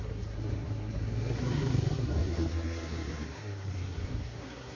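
Motor scooter engine running under way, swelling louder about two seconds in and easing off near the end.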